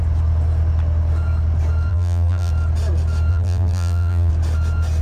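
John Deere 50G compact excavator's diesel engine running with a steady low drone. Its travel alarm gives short high beeps about every three-quarters of a second, starting about a second in, as the machine moves on its tracks.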